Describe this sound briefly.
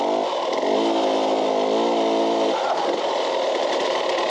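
KTM dirt bike engine revving hard and dropping back again and again as the rider accelerates and shifts along a rough trail, over a steady rush of wind noise.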